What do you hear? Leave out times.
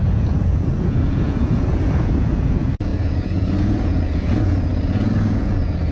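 Aprilia Tuareg 660's parallel-twin engine running under throttle while the bike is ridden off-road, heard from the rider's helmet.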